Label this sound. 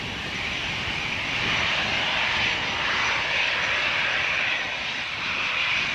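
jet engine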